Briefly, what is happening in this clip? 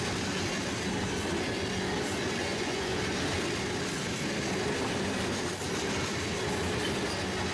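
A freight train of tank cars rolling steadily past, its steel wheels clattering over the rails in a continuous loud rumble.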